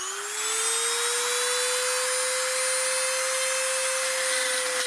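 Milwaukee rotary tool with a router bit spinning up, its whine rising in pitch for about the first second and then holding steady at a fast speed while the bit grinds away a small peg on a white metal model machine-gun receiver.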